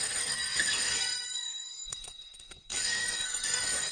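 A telephone ringing, two rings, the second starting about three seconds in, with a few faint knocks in the gap between them.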